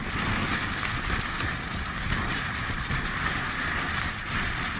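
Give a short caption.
Heavy storm surf breaking on rocks: a steady rushing hiss of waves and spray.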